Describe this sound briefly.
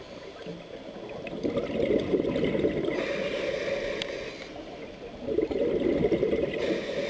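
Scuba diver breathing through a regulator underwater.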